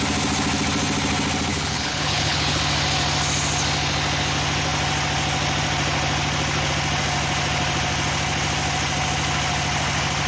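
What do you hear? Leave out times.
Band sawmill running steadily, a loud machine hum with its blade working at a teak log.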